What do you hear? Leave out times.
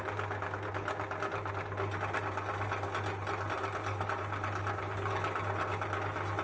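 Motor-driven meat grinder running steadily with a low hum while it forces strawberry ice cream cones through its cutting plate.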